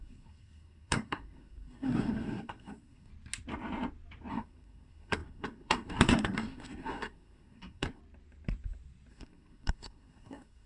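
Handling noise: irregular clicks, taps and short scraping rubs as the wooden case of a mantle clock is handled, with no steady rhythm.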